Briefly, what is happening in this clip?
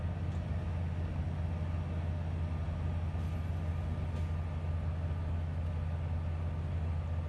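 Wright Scania Solar single-deck bus driving at a steady pace, heard from inside the passenger cabin: a constant low engine drone mixed with road and tyre noise, with a faint steady whine above it.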